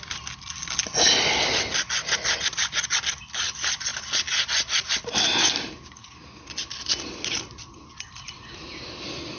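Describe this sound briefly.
Sandpaper, 120 grit, rubbed rapidly back and forth around the rusty metal shaft of a tractor rock shaft valve, in spells of quick scraping strokes with short pauses. The sanding is meant to clean off rust so that the stuck shaft turns freely.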